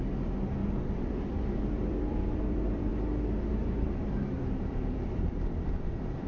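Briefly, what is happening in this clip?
Inside a Scania Castrosua New City articulated city bus with a compressed-natural-gas engine and ZF Ecolife automatic gearbox: a steady interior rumble of engine, drivetrain and road noise.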